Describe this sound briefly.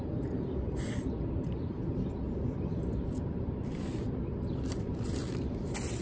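A person biting into and chewing a chicken gyro close to the microphone, with short soft clicks now and then, over a steady low outdoor background rush.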